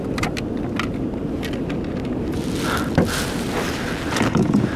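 Steady wind rumble on the microphone of a kayak at sea, with a few light clicks, one sharp knock about three seconds in and a quick cluster of knocks near the end.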